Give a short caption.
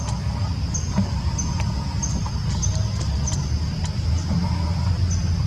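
Outdoor ambience among trees.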